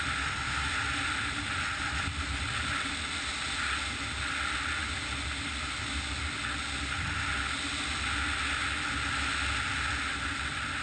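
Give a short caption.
Snowmobile running steadily at cruising speed along a trail.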